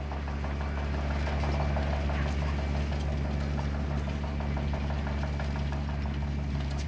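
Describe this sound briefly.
New Holland tractor's diesel engine running steadily under load while pulling a Kverneland reversible plough through the soil.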